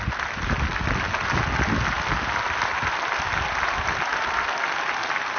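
Large stadium crowd applauding, many hands clapping at once in a dense, steady wash. A low rumble underneath fades out about three and a half seconds in.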